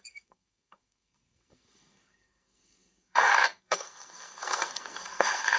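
A few small clicks, then a loud scrape as the gramophone's soundbox needle is set down on a spinning shellac 78 rpm record. Surface hiss and crackle from the groove follow and build toward the end as the record begins to play.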